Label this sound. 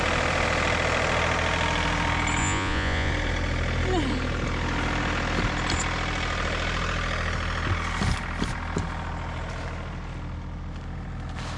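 tractor engine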